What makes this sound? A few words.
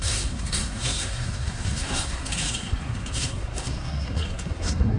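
metal skewers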